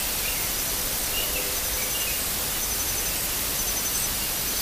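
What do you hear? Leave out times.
Outdoor ambience: a steady rushing background noise with a low rumble, a few short bird chirps scattered through it, and a faint high, pulsing insect trill.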